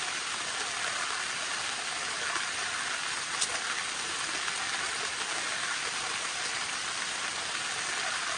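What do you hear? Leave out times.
Steady rain falling, an even patter.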